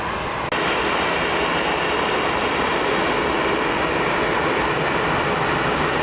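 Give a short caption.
Steady jet-engine noise from an easyJet Airbus A320's turbofans as the airliner moves slowly along the runway at low power.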